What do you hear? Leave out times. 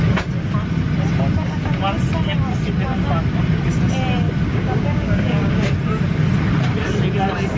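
Steady low drone of airliner cabin noise, the jet engines and air rushing past, with faint voices underneath.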